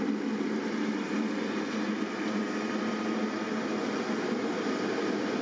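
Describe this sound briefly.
Jet aircraft noise: first a quieter distant airliner takeoff.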